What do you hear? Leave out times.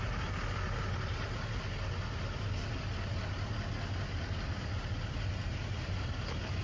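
Chevrolet pickup truck's engine idling, a steady low rumble.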